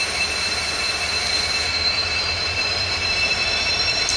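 WDP4D diesel-electric locomotive, with an EMD 16-cylinder two-stroke engine, drawing a passenger train slowly into a station. The engine runs with a low rumble and a steady high whine.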